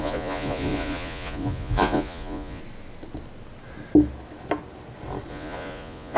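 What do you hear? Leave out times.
A person sitting down at a wooden table and handling papers: several short knocks and thumps on wood.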